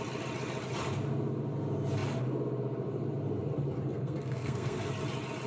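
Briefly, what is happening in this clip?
LQ4 6.0-litre LS V8 running steadily.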